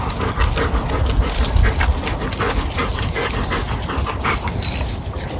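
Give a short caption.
Puppies and their mother dog panting faintly as they scramble and play, with scattered small clicks and scuffs.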